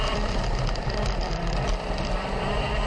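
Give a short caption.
Go-kart engine running hard at high revs.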